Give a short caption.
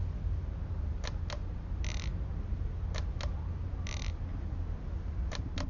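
Plastic toy camera shutter clicking several times, with short rasps of film winding, over a low outdoor rumble.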